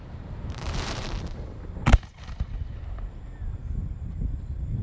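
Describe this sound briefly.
Fireworks going off.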